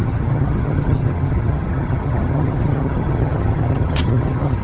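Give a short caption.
Tyre and road noise inside the cabin of a moving Jaguar I-Pace electric car.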